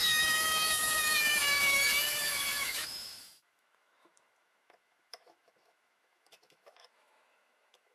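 A high-speed rotary tool with a thin bit whines as it cuts into a bottle cap and its wooden insert, the pitch shifting under load. It cuts off about three and a half seconds in, leaving only faint small clicks and taps.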